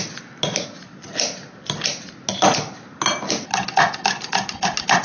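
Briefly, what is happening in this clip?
Kitchen handling sounds.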